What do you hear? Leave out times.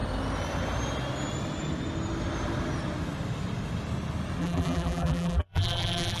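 Heavy diesel dump trucks driving past, engines running with high, thin turbo whistles rising and falling above them.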